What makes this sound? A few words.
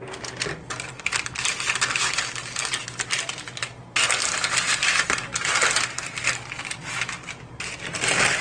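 paper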